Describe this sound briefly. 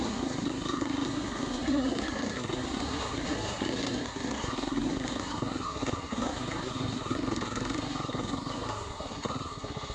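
Husqvarna enduro dirt bike engine heard from the bike itself, pulling on and off the throttle over rough ground, with long stretches of steady pull.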